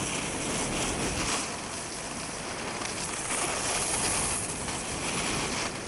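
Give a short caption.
Loud rushing noise of skiing downhill.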